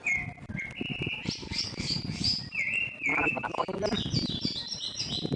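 A bird tangled in a mist net calls over and over, about two shrill, short calls a second, each dropping in pitch at its end, while the net rustles as it is handled.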